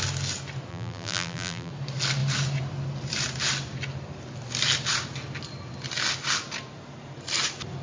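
Small kitchen knife slicing through spring onions on a plastic cutting board: a string of faint, crisp, irregular cuts, some in quick pairs.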